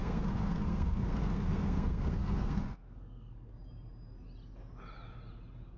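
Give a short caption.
Loud wind and road noise.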